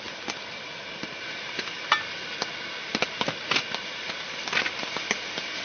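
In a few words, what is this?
coffee grinder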